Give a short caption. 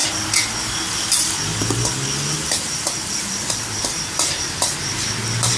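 Metal ladle stirring fried rice in an aluminium wok over a burner: a steady sizzle of frying, broken by irregular sharp clanks of the ladle striking the wok.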